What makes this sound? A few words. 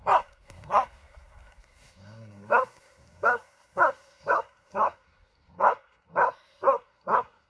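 dog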